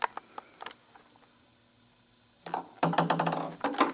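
Ping pong ball bouncing off the foosball table: three light clicks in the first second. About three seconds in comes a second of dense clattering knocks and rattles.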